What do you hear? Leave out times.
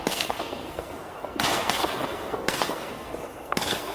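WECO Stardust compound firework (consumer cake) firing.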